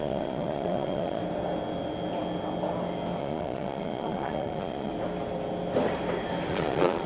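Kawasaki C151 metro train with Mitsubishi Electric GTO chopper control, heard from inside the car while running: a steady rumble carrying a constant high tone. A few sharp clacks come in the last two seconds.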